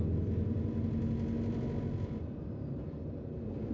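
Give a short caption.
City bus's Cummins ISBe diesel engine and drivetrain running as the bus drives, heard from inside the passenger cabin with low road and body rumble.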